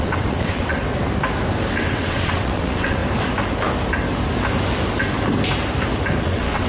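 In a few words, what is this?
clock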